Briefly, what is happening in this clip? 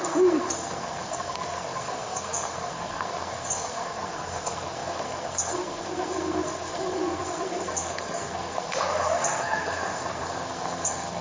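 Great horned owl hooting.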